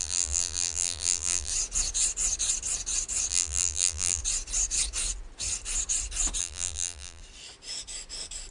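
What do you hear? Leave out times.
Steel knife blade of a Schrade F57 being ground on a wet Naniwa Pro 320 grit round water stone.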